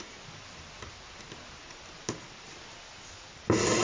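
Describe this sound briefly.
Embroidery thread being drawn through cloth stretched in a hoop.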